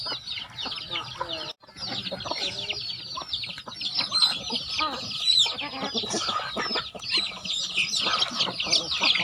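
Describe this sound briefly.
A flock of chickens and chicks feeding, clucking and peeping in a dense, continuous chatter of short high calls.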